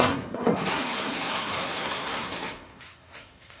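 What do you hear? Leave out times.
Height-adjustment crank of a CWI 17-inch drum sander being fitted and turned by hand: a few sharp metal knocks and rattles.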